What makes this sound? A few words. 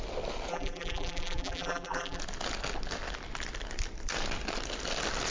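plastic bag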